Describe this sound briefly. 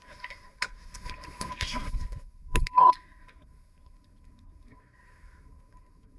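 Scattered clicks and knocks of a valve cover and its rubber gasket being handled and fitted on an engine.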